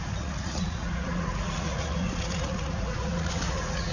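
Steady low outdoor rumble with faint scratchy crackling over it.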